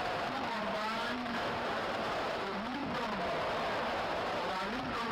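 A man's voice through podium microphones, recorded so loud that it is overloaded and buried in a constant harsh noise, with long drawn-out pitches that rise and fall.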